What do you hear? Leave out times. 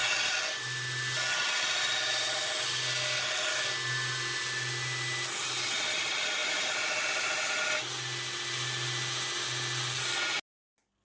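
Belt grinder running while a high-speed steel knife blank is pressed against the belt: a loud, steady grinding hiss over the motor's hum, broken by a few abrupt cuts.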